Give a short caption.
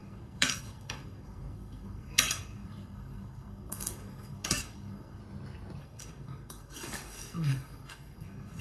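Close-up eating sounds: biting and chewing food eaten by hand, with many sharp irregular mouth clicks and smacks.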